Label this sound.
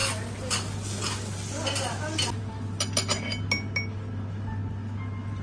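utensils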